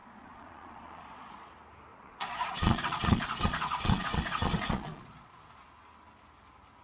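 Cold Cummins 5.9-litre straight-six diesel in a first-generation Dodge Ram pickup, running quietly just after a cold start and blowing white smoke. About a third of the way in it turns loud and rough for about two and a half seconds, with a run of low thumps about three a second, then drops back sharply to the quiet running.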